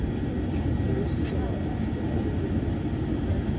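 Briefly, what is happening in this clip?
Yongin EverLine light-metro train running along elevated track, a steady rumble of wheels and running gear heard from inside the front car.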